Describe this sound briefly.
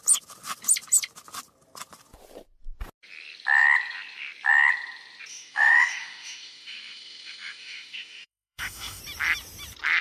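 A string of short animal-call clips.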